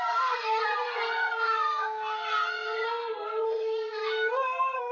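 Husky puppies and an adult husky howling together in a chorus. Many high, wavering howls overlap one long, steady lower howl.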